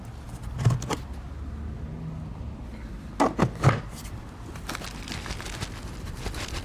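Knocks and clicks of a homemade cat feeder, a painted can on a red pipe elbow, being handled: two clicks about a second in, three sharp knocks a little past the halfway mark, then a run of lighter clicks and rattles.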